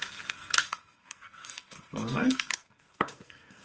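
Stiff glossy photo cards handled by hand, rustling and sliding against each other, with a few sharp flicks: one near the first second and one a little after the third. A short murmur of a voice comes about halfway through.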